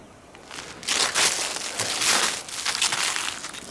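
Footsteps crunching through dry, frosty leaf litter as a person walks forward, beginning about a second in with a step or two each second.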